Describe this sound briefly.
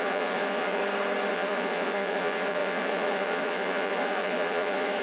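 Boxford lathe running steadily with a cutter turning in its chuck, milling a shallow groove about 10 thou deep along the edge of a workpiece fed across on the cross slide. The motor and gearing give a steady hum with a whine.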